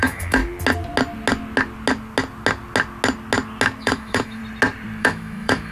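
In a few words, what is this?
hammer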